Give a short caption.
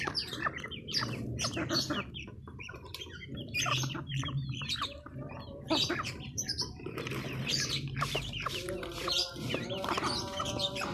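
A duck pecking and dabbling its bill in gravel and dirt: a quick, uneven run of small clicks and scratches.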